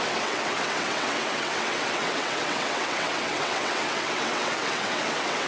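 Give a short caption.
A river flowing: a steady, even rush of water that does not change.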